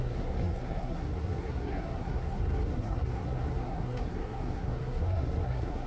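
Inside a moving bus: a steady low rumble of engine and road noise, with a faint steady whine above it.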